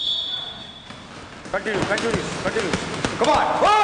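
Boxing gloves striking a heavy punching bag in a quick run of thuds starting about two seconds in, mixed with short shouted calls of encouragement ("Come on!").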